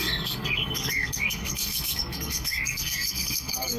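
Many caged pet birds chirping together: repeated short rising-and-falling chirps over a dense, high twittering.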